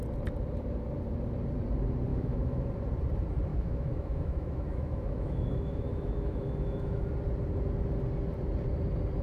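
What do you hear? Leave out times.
Car driving in town traffic, heard from inside the car: a steady low rumble of engine and road noise, with an engine hum that drifts up and down in pitch as the car speeds up and slows.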